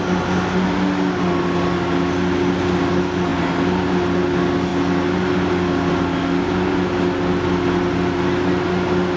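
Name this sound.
excavator engine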